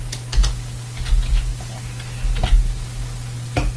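A few scattered keystrokes on a computer keyboard, typing a search term, over a steady low hum.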